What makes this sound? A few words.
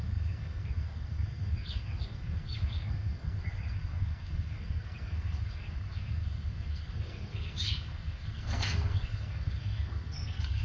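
birds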